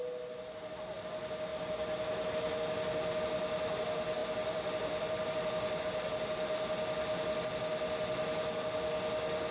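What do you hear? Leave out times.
Cabin noise inside an Embraer 170 regional jet as it taxis: a steady rush with a steady two-note hum underneath.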